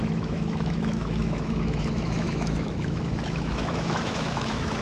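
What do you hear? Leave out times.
A motorboat engine droning steadily across the lake.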